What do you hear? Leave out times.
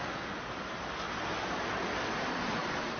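Street traffic: cars driving past close by, engine and tyre noise.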